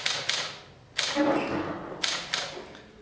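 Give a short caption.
Portable manual typewriter being typed on: sharp key strikes in quick runs, with short pauses between the runs.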